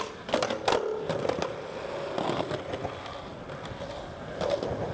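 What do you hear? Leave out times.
Skateboard wheels rolling on smooth concrete, with several sharp clacks of the board hitting the ground.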